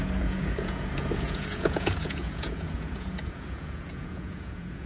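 Car engine idling steadily, heard from inside the cabin, with a few light clicks and rustles about one and a half to two and a half seconds in.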